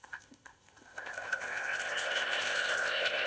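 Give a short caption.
Dozens of marbles rattling down a wavy-grooved HABA wooden chute and clattering onto a wooden floor, a dense continuous clatter.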